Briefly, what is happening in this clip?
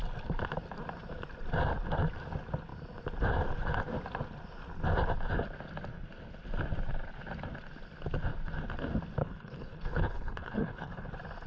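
Stand-up paddle strokes.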